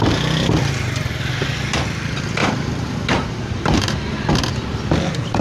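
Heavy steel meat cleaver chopping beef on a wooden stump chopping block: about nine solid thunks, roughly one every 0.6 s, with a pause of about a second after the first two, as chunks are cut down for keema (minced beef). A steady low hum runs underneath.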